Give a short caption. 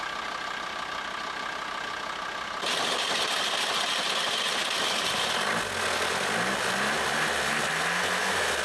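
Chevrolet pickup truck's engine running with the hood open.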